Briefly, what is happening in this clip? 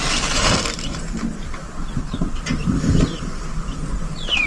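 A gas stove burner being lit by hand: two clicks.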